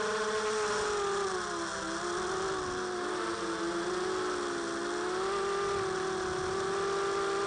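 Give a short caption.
Four Tiger MT1306-10 3100kv brushless motors on a mini quadcopter spinning 5x3 two-blade props, heard from the onboard camera.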